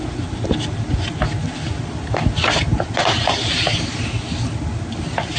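A sheet of construction paper being folded in half by hand and smoothed flat: faint rustling with a few soft taps and swishes, busiest about two and a half to three and a half seconds in.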